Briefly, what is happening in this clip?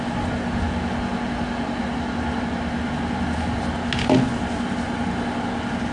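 Small clicks and scrapes of the thin wire arms of a homemade umbrella rig being handled and fitted into its metal head, over a steady low hum.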